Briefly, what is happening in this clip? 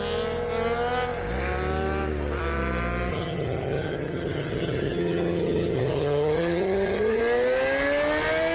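Yamaha R6 inline-four engine heard from the saddle under hard acceleration, its revs climbing quickly.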